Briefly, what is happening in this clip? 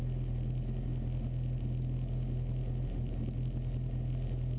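Car engine idling steadily, a constant low hum with no revving, heard from inside a stripped race car's cabin.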